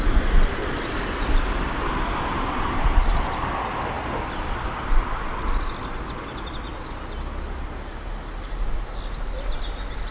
Viseu, fifth floor H18.30